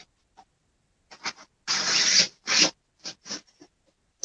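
The shower-curtain-like fabric of a folding portable bathtub rustling and rubbing as it is handled and a plastic frame pole is fitted into it: a run of short scrapes, the longest and loudest about one and a half seconds in.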